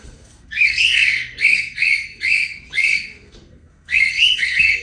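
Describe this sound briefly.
Cockatiel calling.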